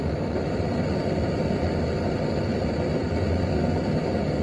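Butane blowtorch burning with a steady, loud noise, its flame heating an aluminium tube.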